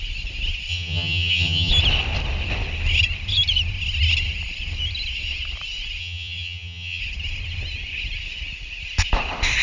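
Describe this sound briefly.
Nesting seabirds calling in a colony.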